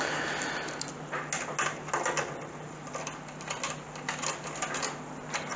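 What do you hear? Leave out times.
Screws being tightened to mount a 200 mm case fan on a metal PC case panel: irregular small clicks and light knocks of the screwdriver, screws and panel being handled, over a steady low hum.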